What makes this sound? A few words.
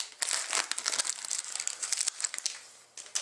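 card pack wrapper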